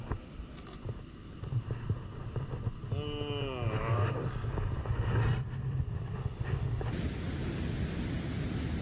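Low, uneven rumble of wind on the microphone, with a short exclamation from a person's voice about two and a half seconds in. A few seconds later it gives way abruptly to a steady, even hiss.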